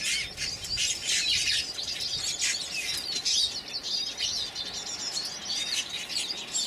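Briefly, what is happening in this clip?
A flock of bramblings calling at a seed feeding table.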